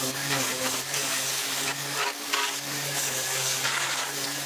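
Electric orbital sander running against the edge of a sheet-metal dashboard panel, smoothing out saw marks: a steady motor hum with a sanding hiss that dips briefly a few times.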